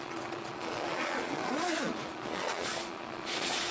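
Zipper on a fabric-covered drone carrying case being pulled open around the case in several sweeping strokes.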